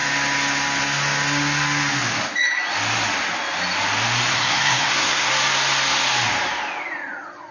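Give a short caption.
Electric thruster motors of a homemade PVC-pipe underwater drone running out of the water with a steady whir and hum.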